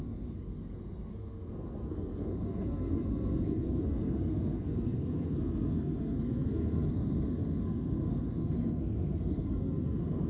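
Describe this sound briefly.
Boeing 737 jet engines at takeoff power, heard from inside the cabin over the wing, with a dense steady rumble of engine and runway roll.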